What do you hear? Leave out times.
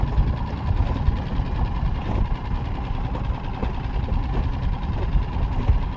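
Steady, fluctuating low rumble of wind buffeting the microphone and small waves against an inflatable boat.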